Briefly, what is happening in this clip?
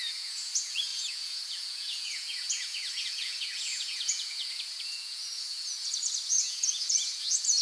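Outdoor nature ambience: a steady high insect drone with many birds chirping and trilling in short, quick phrases over it.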